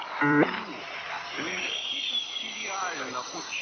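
A faint voice, broken by short gaps, with a thin steady high hiss from an old radio tape recording underneath.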